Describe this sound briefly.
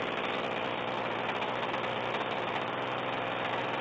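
O.S. Alpha .56 four-stroke glow engine of an RC outrigger hydroplane idling steadily, with the four-stroke's putt-putt exhaust note.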